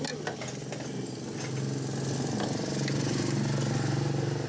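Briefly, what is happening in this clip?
Scattered sharp metal clicks and taps of hand tools working on a car door hinge.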